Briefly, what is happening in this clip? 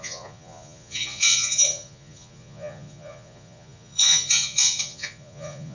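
Fork clinking and scraping on a ceramic plate while cake is cut and eaten.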